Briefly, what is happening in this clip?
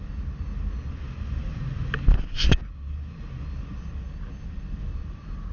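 Wind buffeting the microphone of a camera mounted on a paraglider pilot's harness in flight, a steady low rumble. A brief cluster of sharp knocks.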